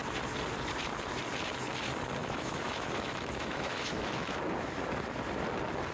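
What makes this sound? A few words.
car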